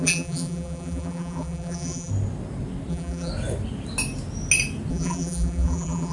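Metal teaspoon clinking against a ceramic coffee mug in short sharp taps, twice near the start and twice about halfway through, over faint room tone.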